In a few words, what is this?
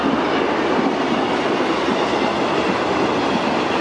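train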